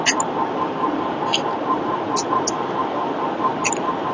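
A handful of faint, sharp computer-keyboard keystroke clicks, some in quick pairs, spaced irregularly over low background hiss.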